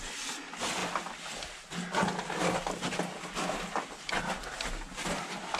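Footsteps crunching and scuffing on the rock and gravel floor of a mine tunnel, in an irregular run of soft knocks.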